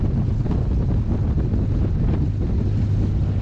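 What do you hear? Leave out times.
Rolls-Royce Merlin V12 engine of a two-seat Hawker Hurricane running steadily as the aircraft rolls on grass, heard from the cockpit with wind on the microphone.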